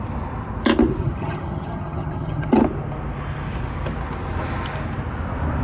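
Tools and parts knocking in an engine bay during supercharger removal: a sharp double knock about a second in and a single knock about two and a half seconds in, over a steady low rumble, with a few faint clicks.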